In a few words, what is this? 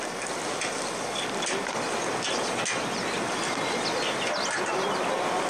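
truck cap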